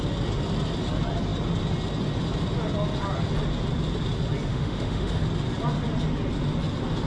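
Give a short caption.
Underground railway platform ambience.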